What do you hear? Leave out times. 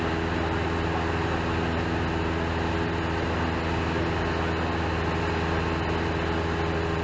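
Single-engine light airplane's piston engine and propeller running steadily in flight, heard from inside the cockpit as a constant low drone with no change in power.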